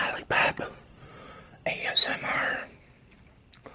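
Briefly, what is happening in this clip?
Close-miked wet mouth sounds of chewing and sucking, irregular bursts with sharp lip-smack clicks.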